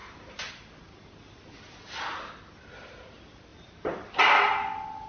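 Loaded barbell and iron plates knocking against the steel squat rack's hooks as the bar is set on the back and unracked: a few sharp knocks, then one loud clang near the end that rings on for about a second.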